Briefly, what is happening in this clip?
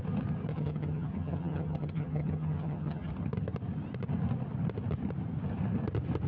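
Large fireworks display: a dense, continuous barrage of bangs and crackling shell bursts, with a few short rising whistles.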